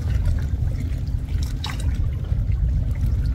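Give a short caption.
Small water sounds, light trickling and dripping.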